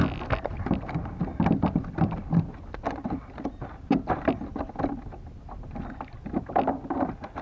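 Irregular knocks, clacks and rattles of gear being handled against a sit-on-top fishing kayak's hull, with one louder knock about three and a half seconds in.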